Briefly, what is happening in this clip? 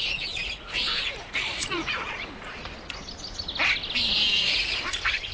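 Forest ambience full of bird calls: short high chirps and, several times, rapid chattering trills that come and go.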